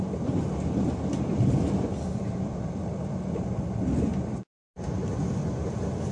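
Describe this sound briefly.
Steady running noise of a passenger train, heard from inside the carriage, with irregular swells.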